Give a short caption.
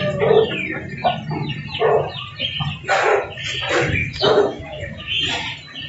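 Chickens clucking, with a busy stream of short, high chirps that drop in pitch and overlap one another.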